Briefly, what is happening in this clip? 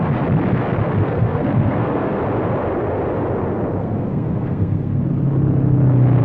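Battle sounds.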